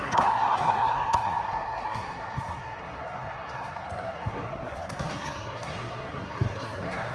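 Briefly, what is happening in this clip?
Volleyball gym hubbub in a large, echoing hall: players' voices and chatter with scattered thumps of balls on hands and the hardwood floor.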